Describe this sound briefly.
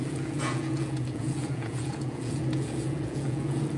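Dry fruits (sliced coconut, almonds, pistachios and raisins) stirred and pushed around in a little ghee in a nonstick pan with a silicone spatula: light scraping.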